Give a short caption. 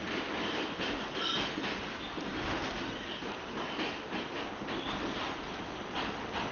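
Pullman Standard R46 subway car running through a tunnel, heard from inside the car.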